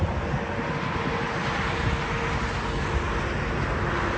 Sound effects > Vehicles
Sun Dec 21 2025 (26)
car, highway, road